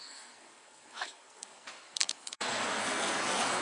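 A near-quiet subway platform with a few faint clicks, then an abrupt switch to steady city street traffic noise a little past halfway.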